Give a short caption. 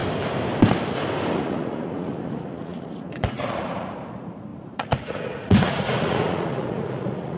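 Aerial fireworks going off.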